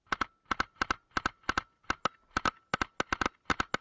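Belt-fed machine gun firing close to the microphone in rapid short bursts of two or three shots, beginning about a third of a second in and continuing without pause.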